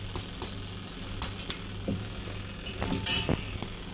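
Cashew nuts tipped from a steel strainer into an air fryer basket and spread by hand: scattered light knocks and clinks of nuts and metal, with a sharper clatter about three seconds in.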